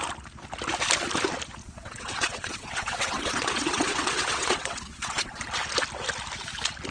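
Pond water splashing and sloshing as a plastic toy truck is swished back and forth by hand to wash off mud, a continuous run of splashes that is heaviest in the middle.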